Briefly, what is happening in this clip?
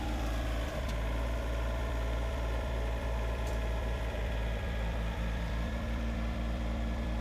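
John Deere compact tractor's engine running steadily.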